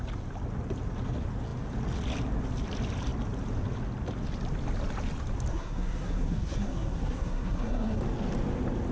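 Wind buffeting the camera microphone, with water lapping against a kayak hull: a steady low rumble and wash.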